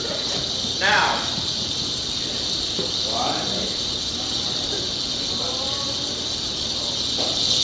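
Steady high hiss with faint, scattered voices murmuring in a theatre audience.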